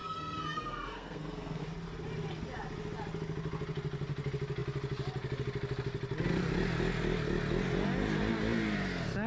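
Motorcycle engine running at low speed with a pulsing beat as the bike rolls up. It gets louder about six and a half seconds in.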